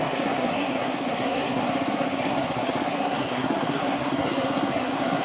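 MultiPro 1 HP twin-cylinder, belt-driven piston air compressor running steadily with a fast, even pulse, pumping up its 100-litre tank, which is not yet full.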